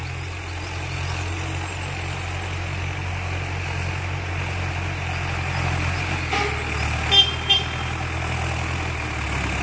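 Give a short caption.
Farm tractor's diesel engine running as it drives toward the listener, growing steadily louder as it comes close, its engine note shifting a few times.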